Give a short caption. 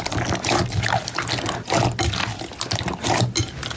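Hands kneading and squeezing slime, giving a stream of small crackles, clicks and squelching pops.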